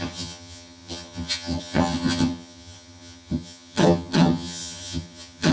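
Pine wall shelf knocking and bumping against the wall and its French cleat as it is shifted and seated by hand: scattered wooden knocks, with three sharp, louder thuds from about four seconds in.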